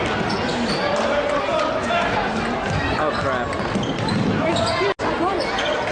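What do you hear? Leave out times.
Basketball bouncing on a gym's hardwood floor during play, with spectators' voices and shouts around it in the hall.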